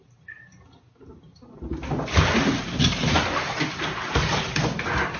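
A cat falling into a partly filled bathtub about one and a half seconds in, then splashing and thrashing in the water as it scrambles out.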